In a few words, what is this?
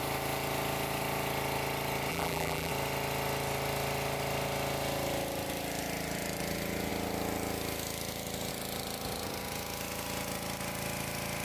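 pressure washer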